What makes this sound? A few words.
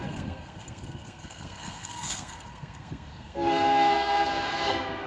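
freight train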